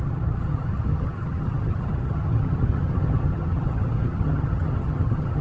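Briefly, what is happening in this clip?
A car driving at steady speed, heard from inside the moving vehicle: a loud, steady low rumble of engine and tyres on the road.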